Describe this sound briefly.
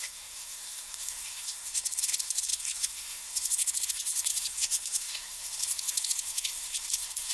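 Glue brush working PVA adhesive over paper.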